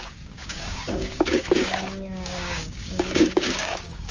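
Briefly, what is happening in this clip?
Concrete mix rushing and scraping out of a tipped wheelbarrow. After a short lull, a run of sharp metal clinks and knocks as the mix is worked into a steel block mould with a trowel.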